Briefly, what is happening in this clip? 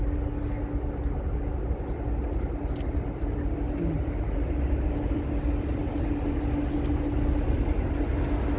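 Class 47 diesel-electric locomotive with its Sulzer engine hauling a train of coaches slowly past, a steady engine drone over a low rumble that grows louder as it draws level, with light clicks of wheels over the rails.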